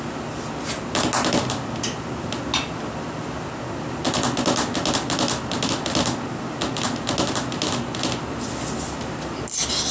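Light clicks and taps in irregular clusters, like typing, with a short hiss about nine and a half seconds in.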